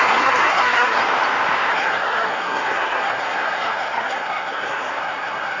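Train hauled by the Ol49 steam locomotive rolling away into the distance: a steady rushing noise that slowly fades.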